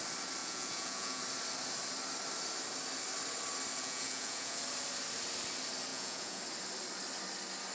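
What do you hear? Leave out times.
Rhino 500 band sawmill running, its band blade cutting lengthwise through a log as the saw head is pushed along the track.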